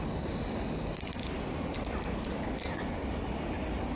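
Starlings calling from a large murmuration overhead: scattered short high squeaks and clicks, a couple of brief high whistled glides about two and a half seconds in, faint over a steady low rumble.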